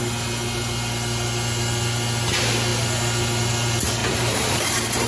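Roll-fed plastic thermoformer running with a steady machine hum, with several sharp clicks and crackles from the plastic sheet and mechanism about halfway through and again near the end.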